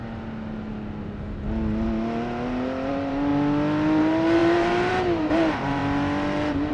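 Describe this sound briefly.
Singer-reimagined Porsche 911's naturally aspirated flat-six engine at full racing pace, its note climbing under acceleration and falling away several times.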